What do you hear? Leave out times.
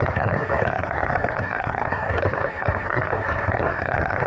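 Himoto 1:10 RC truck driving through long grass, picked up by a camera mounted on the truck: a dense rattling crackle of grass, leaves and twigs striking the body and chassis, over the drivetrain's running noise.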